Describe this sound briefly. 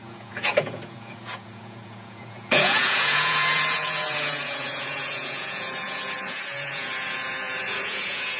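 Electric saw cutting hardwood in two passes: a few light taps and clicks.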